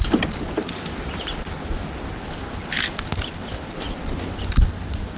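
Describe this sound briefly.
Irregular light ticks and taps of wet falling snow landing on the camera.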